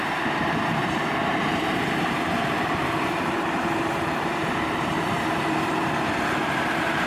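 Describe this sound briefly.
Maxxi Bimo 102L rice combine harvester running while harvesting, its engine and threshing machinery making a steady, continuous mechanical noise.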